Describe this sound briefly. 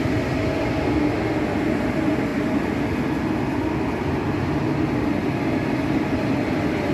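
KTX-Sancheon high-speed train moving slowly alongside the platform as it pulls out, a continuous rumble of running gear and traction equipment with a steady low hum.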